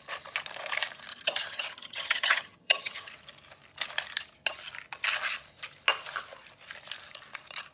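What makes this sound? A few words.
spoon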